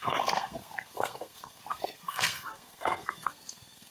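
A soft 0.3 mm TPU hydration bladder being handled: irregular crinkles and clicks from its plastic body and screw cap, with one louder rustle near the middle.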